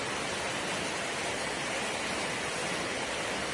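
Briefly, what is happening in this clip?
Fast-flowing whitewater rushing steadily, an even hiss-like noise with no breaks or changes.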